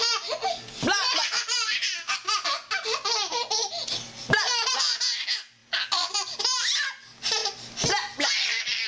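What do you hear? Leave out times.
A toddler laughing hard, in long, almost unbroken runs of giggles, with a couple of short breaths between them.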